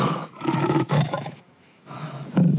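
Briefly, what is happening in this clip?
Male lion roaring.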